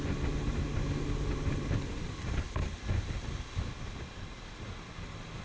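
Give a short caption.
Speedboat engine running at speed with rushing water and wind.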